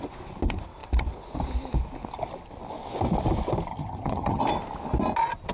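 Irregular knocks, thumps and scrapes on a bass boat's deck and gunwale as a landing net is grabbed and swung out over the side to net a hooked bass.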